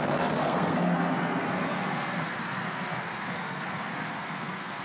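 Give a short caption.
Chrysler 300C SRT8 and Dodge Charger SRT V8 engines running loud in a tunnel.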